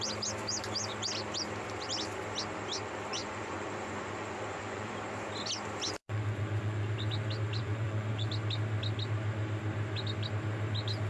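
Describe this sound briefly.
Newly hatched chicks peeping: rapid, high, short calls in bursts over a steady low hum.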